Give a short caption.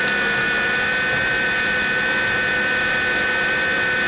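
Steady electrical hum with a thin high whine over hiss, unchanging throughout.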